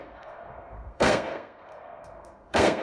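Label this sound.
gunshot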